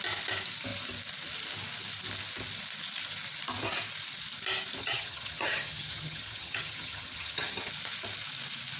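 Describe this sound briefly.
Chopped onions and garlic sizzling steadily in hot mustard oil in a frying pan, with a spatula scraping and tapping against the pan every so often as they are stirred.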